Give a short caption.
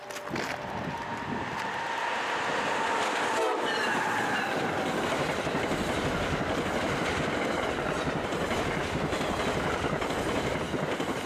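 Amtrak Siemens ACS-64 electric locomotive sounding its horn as it approaches, the chord dropping in pitch as it passes at speed.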